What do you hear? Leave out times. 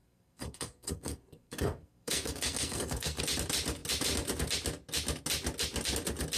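A 1924 Royal 10 manual upright typewriter being typed on, its keys and type bars clacking rapidly.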